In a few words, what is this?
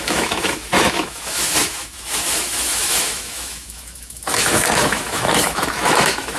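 plastic bag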